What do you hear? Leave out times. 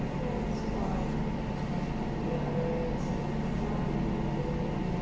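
Steady low hum of restaurant room noise, with faint distant voices now and then.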